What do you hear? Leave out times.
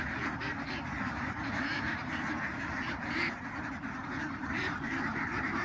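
A large flock of about a thousand domestic ducks quacking all together in a steady, continuous din.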